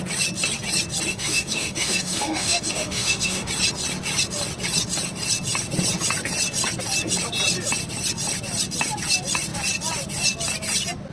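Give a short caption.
A broad-bladed knife being sharpened on a flat stone block.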